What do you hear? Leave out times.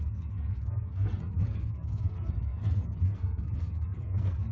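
Sapporo city tram running between stops, heard from inside the car: a steady low rumble from the running gear, with frequent clicks of the wheels over the rails.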